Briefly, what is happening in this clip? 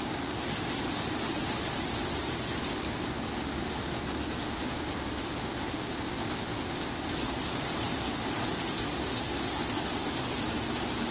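Steady heavy rain drumming on a corrugated roof and falling on a flooded rice paddy, with water pouring off the roof's edge.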